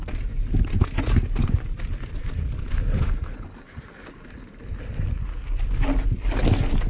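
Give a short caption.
Specialized Stumpjumper Evo mountain bike rolling down a rocky trail: tyres crunching over loose stones, with the bike rattling and knocking as it hits rocks over a low rumble.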